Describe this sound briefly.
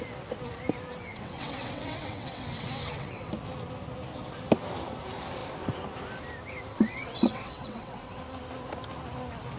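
Honeybees humming steadily over an open hive. A few sharp clicks come as the wooden frames are handled with a metal frame grip.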